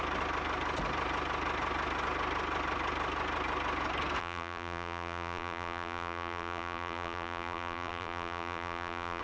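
Tractor engine running steadily with a fast knocking rhythm, like a diesel at idle, fading out near the end.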